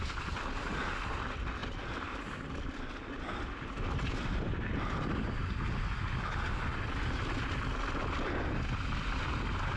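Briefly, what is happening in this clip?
Wind rushing over the action camera's microphone, with mountain bike tyres crunching over loose gravel and the bike rattling on a fast downhill run.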